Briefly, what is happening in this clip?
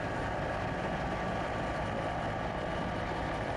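Bell UH-1-type two-bladed helicopter with a slung water bucket flying past, its rotor and turbine running steadily.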